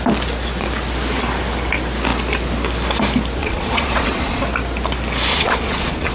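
Close-miked chewing of a mouthful of pizza: wet mouth clicks and soft crunches scattered throughout, with two louder sharp clicks, one just after the start and one about three seconds in.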